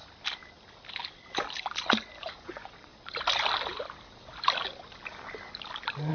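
Water splashed and sloshed by hand in irregular bursts, with a man's short grunt near the end at the icy water.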